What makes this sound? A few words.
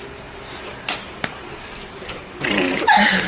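hand slaps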